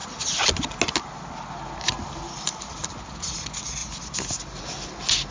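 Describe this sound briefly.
Pokémon trading cards being handled: quiet light clicks and taps.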